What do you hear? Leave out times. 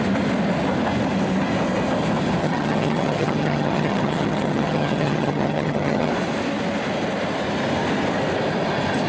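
Freight train passing close by.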